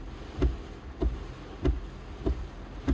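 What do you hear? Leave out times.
Car windshield wipers sweeping back and forth across a rain-soaked windshield.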